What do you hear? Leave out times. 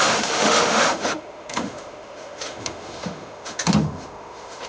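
Aluminium foil pan scraping and crinkling as it is slid onto the wire rack of a Gourmia air fryer oven.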